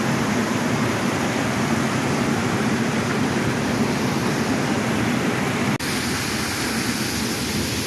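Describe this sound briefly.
Steady rush of the Triberg waterfalls, water cascading over rocks.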